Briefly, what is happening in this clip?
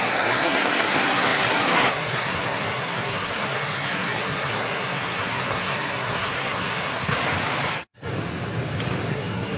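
Mountain stream cascading over rocks: a steady rush of running water.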